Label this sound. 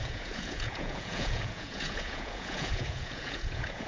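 boat engine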